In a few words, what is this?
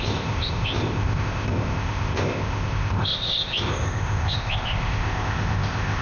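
bulbul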